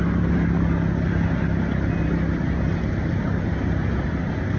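Steady low motor drone holding one pitch, which fades about two seconds in and leaves a low rumble.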